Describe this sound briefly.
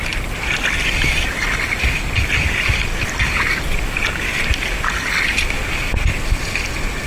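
Paddling a racing kayak downriver: water washing along the hull with the paddle strokes, and a few sharp knocks.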